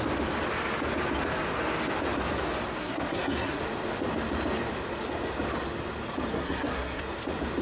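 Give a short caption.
Loaded covered hopper cars of a potash freight train rolling past close by: a steady rumble and rattle of the cars, with the wheels clicking in quick groups over and over.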